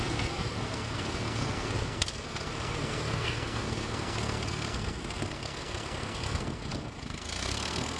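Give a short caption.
Allis-Chalmers WD45 tractor's engine running steadily while the tractor is driven slowly across pavement.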